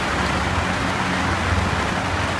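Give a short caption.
Steady hiss of rain falling on a sailboat's cockpit and its clear enclosure, with a low steady hum underneath.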